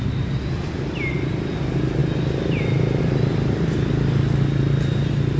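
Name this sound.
engine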